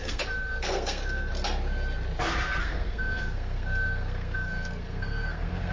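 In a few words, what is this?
reversing alarm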